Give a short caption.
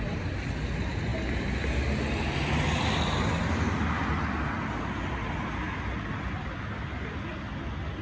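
Road traffic over a steady low rumble.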